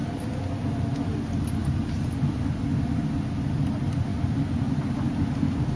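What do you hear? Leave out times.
Steady low rumble of a car's engine and tyres on a gravel road at low speed, heard from inside the cabin.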